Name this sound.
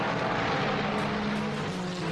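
race car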